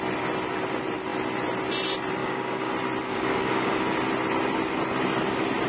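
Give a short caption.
Bajaj Pulsar's single-cylinder engine running hard at high revs, near 9,000 rpm, at nearly 100 km/h, with wind rushing past. The engine note stays steady and climbs only slowly.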